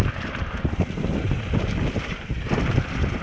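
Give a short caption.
Wind buffeting the microphone of a bike-mounted or rider-worn action camera as a hardtail mountain bike descends a dirt trail at speed. It comes with a steady low rumble of tyres and bike rattling over the ground.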